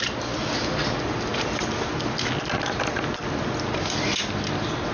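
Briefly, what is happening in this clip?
Plastic trigger spray bottle squeezed several times at irregular intervals, short spritzes of water with trigger clicks, as a ferret licks at the nozzle to drink.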